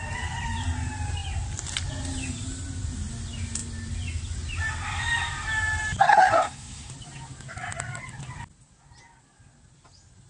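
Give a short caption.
Chickens clucking and calling repeatedly, with a rooster crowing among them. Sharp knife taps on a cutting board come in short runs as an onion is sliced.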